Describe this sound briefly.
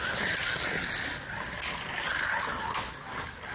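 Electric slot cars whirring around a plastic track.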